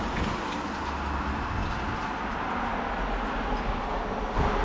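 Wind buffeting the microphone: a steady rushing noise with a deep rumble, swelling with a gust near the end.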